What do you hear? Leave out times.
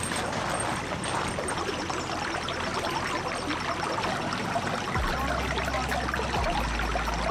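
Water trickling steadily, as of a small stream.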